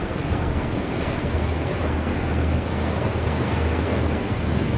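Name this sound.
boat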